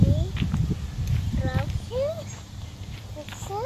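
A toddler's short rising vocal sounds, four or so little upward-sliding coos or 'ooh' calls. In the first two seconds a loud low rumbling noise sits underneath.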